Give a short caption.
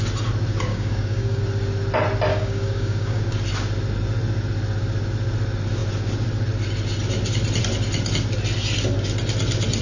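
Wire whisk beating béchamel sauce in a saucepan, scraping and clinking against the pan, over a steady low hum.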